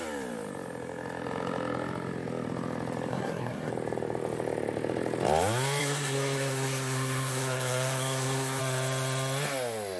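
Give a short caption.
Chinese-made two-stroke chainsaw cutting mahogany wood. The engine speed drops sharply and climbs back up several times.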